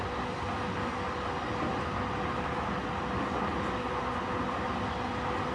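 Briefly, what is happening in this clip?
Running sound of a JR E531 series electric multiple unit at steady speed, heard inside its motor car.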